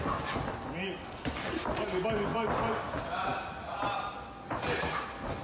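Boxing gloves landing in sparring: a few sharp smacks, the loudest about two and a half seconds in, with voices in the background.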